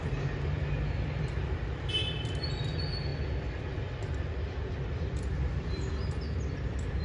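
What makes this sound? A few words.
background noise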